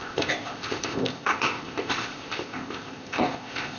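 Plastic snack-tub lid being handled, giving sharp plastic clicks: two in quick succession about one and a half seconds in and one more about three and a half seconds in.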